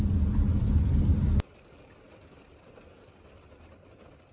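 Low rumble inside a moving car's cabin. It cuts off abruptly about one and a half seconds in, leaving only a faint steady hiss.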